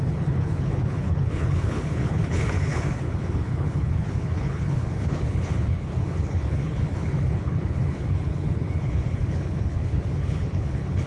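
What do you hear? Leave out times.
Inside an R68A subway car running on an elevated line: a steady low rumble of wheels on rail, with a few faint brief higher squeaks and clicks scattered through.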